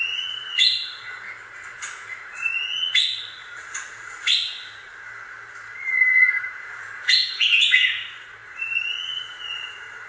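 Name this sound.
bird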